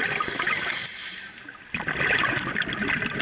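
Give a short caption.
Scuba diver breathing through a regulator underwater.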